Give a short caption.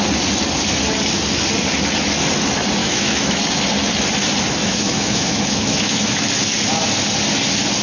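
Steady slaughterhouse hall din: a constant low hum under an even rushing hiss, with faint voices now and then.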